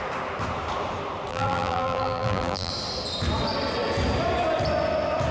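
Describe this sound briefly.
Basketball bouncing repeatedly on a hardwood gym floor, with players' voices calling out, echoing in a large sports hall.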